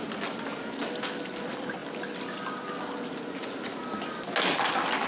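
Rhesus macaques jumping into a shallow pool: a splash about a second in, and a louder stretch of splashing water near the end.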